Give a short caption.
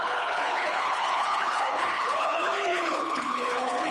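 Crowd of spectators shouting and cheering, many voices overlapping.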